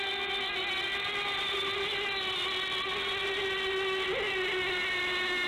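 Radio-controlled racing boats running flat out on a pond, their small motors making a steady, high-pitched whine that sags slightly in pitch near the end.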